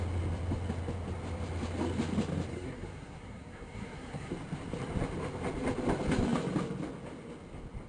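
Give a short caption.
Metro-North commuter train rolling past as it arrives.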